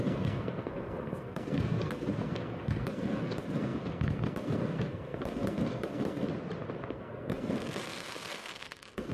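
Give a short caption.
Lesli Massive Escape compound firework battery firing shot after shot: shells launching and bursting.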